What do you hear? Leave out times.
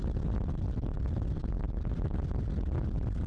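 Loud, steady wind noise buffeting the microphone at downhill speed, over the rolling of longboard wheels on asphalt.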